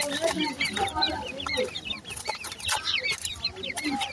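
Grey francolin chicks peeping nonstop in quick, high, falling chirps, with soft low clucks from the adult bird. One sharp click stands out about three seconds in.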